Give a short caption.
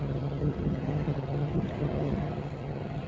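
Single-engine Cessna light aircraft's piston engine and propeller droning steadily on landing approach.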